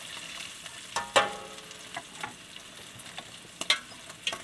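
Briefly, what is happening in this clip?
Food sizzling in a frying pan.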